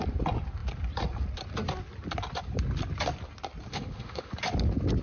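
Shire horse's hooves clopping on gravel as it walks pulling a cart, in an uneven run of sharp clicks, over a low rumble of the cart's wheels on the gravel that grows louder near the end.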